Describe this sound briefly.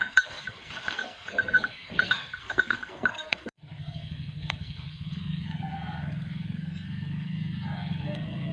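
Irregular metallic clinks and knocks with a light ringing, as a water buffalo is led on its tether.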